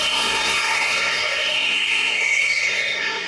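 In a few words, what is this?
siren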